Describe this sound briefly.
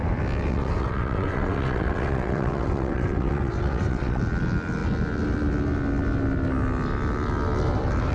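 Kawasaki Ninja 300 parallel-twin engine under race load, its revs climbing and dropping again and again through gear changes, over a heavy rumble of wind on the onboard camera.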